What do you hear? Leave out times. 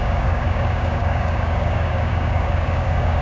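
Marine diesel engines of a Japan Coast Guard Tokara-class patrol vessel running steadily, with a deep, fast-pulsing throb under a constant mechanical hum.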